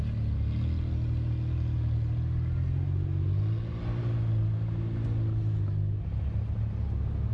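Off-road four-wheel-drive engine running hard and revving, its pitch rising and falling a few times about halfway through.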